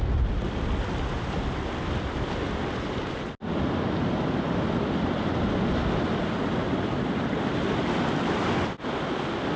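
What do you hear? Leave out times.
Ocean surf washing on a beach.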